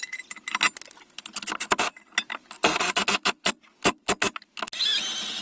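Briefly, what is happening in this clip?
DeWalt 20V cordless impact driver driving lag bolts through a metal mounting bracket into a wooden sill plate.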